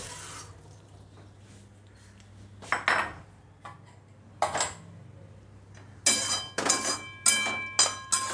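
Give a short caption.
Kitchen utensils clattering.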